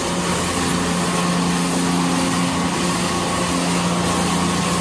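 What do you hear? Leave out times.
Autec 260 car-wash gantry running with its wraparound brushes spinning against a car: a steady mechanical hum with a constant low tone under an even hiss of spray and brush noise.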